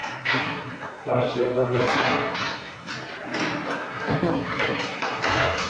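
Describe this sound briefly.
Caterwil GTS3 tracked stair-climbing wheelchair going down a flight of stairs.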